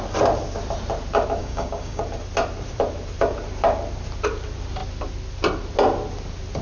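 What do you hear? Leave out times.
Phillips screwdriver turning screws out of a dryer door's metal hinge: a run of faint, irregular clicks and ticks.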